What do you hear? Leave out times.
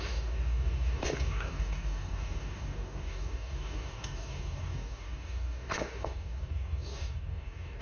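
Axe striking firewood rounds on a chopping block as they are split.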